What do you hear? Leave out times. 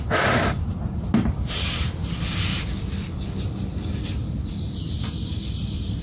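Engine oil draining from the oil pan's drain hole in a steady stream into a catch pan, a low continuous pouring sound.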